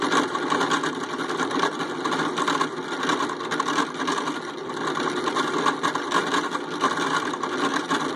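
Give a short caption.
Delta drill press turning a boring head whose carbide-insert boring bar is cutting inside a hole in steel, a steady fast rattling with a bit of chatter from the cutter.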